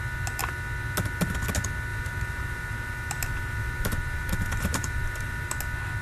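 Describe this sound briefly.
Computer keyboard keys clicking faintly in sparse, irregular keystrokes, over a steady low hum.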